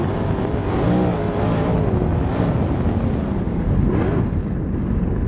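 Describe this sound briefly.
Outlaw sprint car's V8 engine at racing speed, heard from inside the cockpit.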